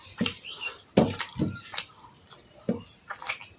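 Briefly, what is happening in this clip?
Close mouth sounds of eating rice and fish curry by hand: chewing and lip smacking, heard as many sharp wet clicks. Birds chirp faintly in the background at several points.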